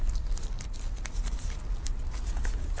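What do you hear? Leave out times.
Gloved hands working a raw marinated spiny lobster, pulling the tail meat out of the shell: scattered sharp, wet crackles and clicks of shell and plastic gloves. A steady low hum runs underneath.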